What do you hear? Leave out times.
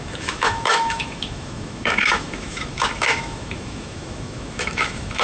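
AA batteries being pushed into the plastic battery compartment of an RC transmitter: a series of sharp clicks and clacks, mostly in quick pairs, as the cells knock against the plastic and snap past the metal spring contacts, a few with a brief metallic ring.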